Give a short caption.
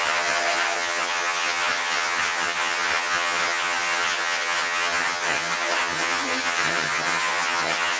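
Studio audience applauding steadily, with a few voices faintly heard under the clapping.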